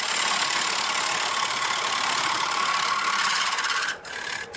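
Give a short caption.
Lathe turning tool cutting a spinning wood blank: a scraping hiss of shavings being peeled off, which stops and starts many times as the tool lifts away and comes back.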